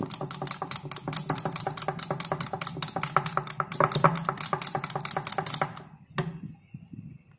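Wire balloon whisk beating a wheat-flour batter in a ceramic bowl: a fast, even clicking of the metal wires against the bowl. It stops about six seconds in, with one last knock. The batter is being mixed smooth and lump-free to a thick bajji-batter consistency.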